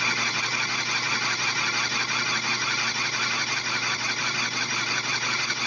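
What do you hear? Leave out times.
Metal lathe making a trepanning plunge cut in a steel plate with a round-insert boring tool, the cut giving a steady high-pitched squeal over the running lathe.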